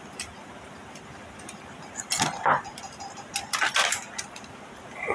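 A few light metallic clicks and knocks from a brass cuckoo clock movement being handled and turned over in the hands, in two clusters about two and a half and three and a half seconds in.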